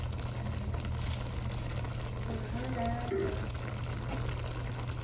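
Pot of chicken pieces in tomato and vegetable sauce cooking with a faint sizzle over a steady low hum, with a single sharp knock about three seconds in.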